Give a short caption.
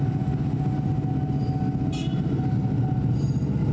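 Electric commuter trains rumbling and clattering through a level crossing.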